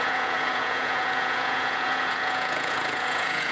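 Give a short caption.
Wood lathe running steadily with a turning tool held against a spinning wooden sofa leg: a constant mechanical hum with the steady hiss of the tool cutting the wood.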